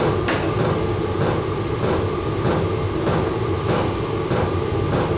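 Small 12 V diesel air heater running: its fuel pump knocks at a regular beat, a little under two knocks a second, over a steady hum.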